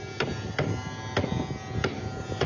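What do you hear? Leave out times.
Hammer blows on wood.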